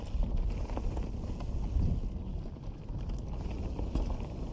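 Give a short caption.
Mountain bike rolling fast down a dirt trail covered in dry leaves: tyres on leaves and dirt, with the bike's parts rattling and knocking over bumps and a steady low rumble.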